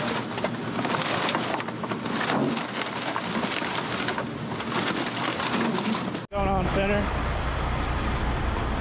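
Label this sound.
semi trailer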